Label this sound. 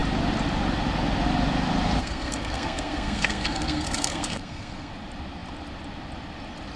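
wind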